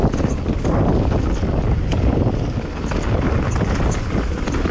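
Specialized Levo e-mountain bike riding down a dirt forest trail: wind buffeting the microphone over the rolling of the tyres, with scattered small knocks and rattles from the bike over the rough ground.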